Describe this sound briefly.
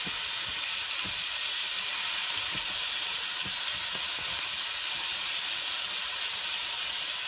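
Pork chops frying in oil on a hot griddle pan, a steady sizzle.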